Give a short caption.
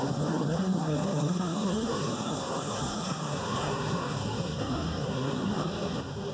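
Automatic car wash spraying water and foam over the car, heard from inside the car.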